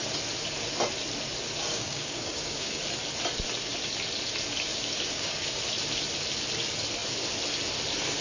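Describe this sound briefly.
Chicken pieces and chopped onion sizzling in hot oil in a stainless steel wok, a steady frying hiss with a few scattered clicks.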